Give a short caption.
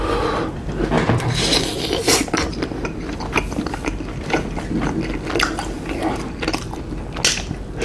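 Close-up biting and chewing of grilled chicken skewers, with many short wet mouth clicks and smacks throughout.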